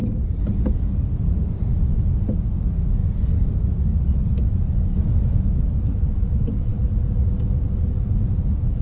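Steady low outdoor noise, even and unbroken, with a few faint ticks.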